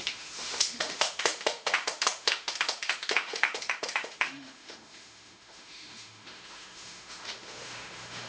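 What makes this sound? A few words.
applause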